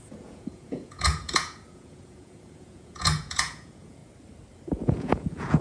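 Ceiling fan running quietly with a faint steady hum. Two pairs of sharp, ringing clicks, each pair about a third of a second apart, come about two seconds apart, followed by a few softer knocks near the end.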